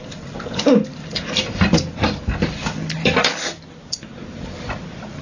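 A fork and silicone spoons scraping and knocking against an electric griddle pan while stirring a heap of pasta and stringy melted cheese: a string of irregular clicks and scrapes.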